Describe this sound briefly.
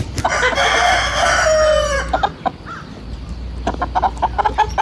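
Roosters crowing and clucking, about six separate calls, some with rapid pulsed clucks.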